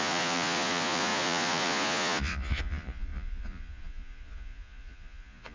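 Steady rush of water from the dam, which cuts off abruptly about two seconds in. A few sharp clicks and knocks follow as a plastic tackle box is handled and its lid opened, with a faint low rumble behind, and one more click near the end.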